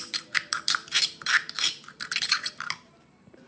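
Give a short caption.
Metal spoon scraping and clinking against a granite mortar while stirring a thick spice-and-salt paste.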